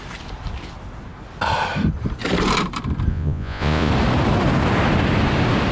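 A few knocks and rustling noises, then, about three and a half seconds in, a sudden switch to a steady rush of wind on the microphone with ocean surf.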